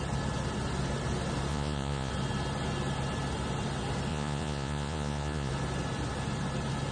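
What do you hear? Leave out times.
Airbus AS350 Écureuil helicopter in steady forward flight, heard from inside the cockpit: a loud, even drone of its single turbine engine, main rotor and transmission, with a faint constant high whine over a deep low hum.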